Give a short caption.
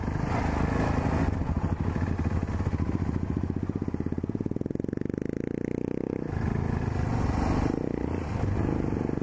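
Yamaha XT660Z Ténéré's single-cylinder engine running steadily as the motorcycle is ridden.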